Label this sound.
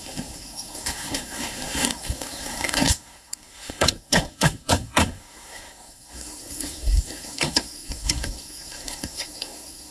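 tool knocks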